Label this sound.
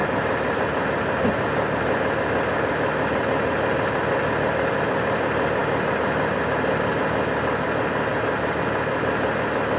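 fire engine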